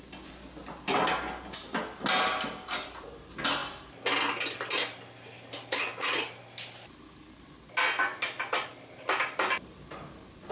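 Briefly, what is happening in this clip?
Painted pressed-steel toy dump truck parts clinking and clanking as they are handled and fitted together: irregular light metal knocks and clicks, some with a brief ring.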